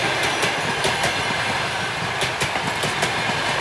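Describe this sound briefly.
Passenger train coaches rolling past at speed: a steady rumble of wheels on rail with continuous clickety-clack from the wheels crossing rail joints.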